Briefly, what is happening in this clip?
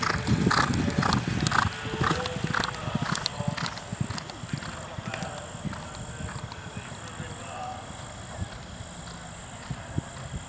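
Horse galloping on turf, with a steady rhythm of hoofbeats.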